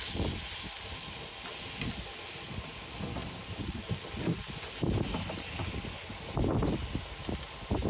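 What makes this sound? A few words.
grill sizzle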